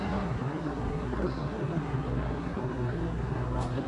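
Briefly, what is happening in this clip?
Steady rushing noise with a low hum, like a running machine.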